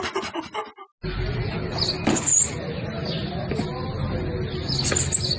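Open-air background noise with a sharp knock about two seconds in and a few high bird chirps, after the tail of a man's speech in the first second.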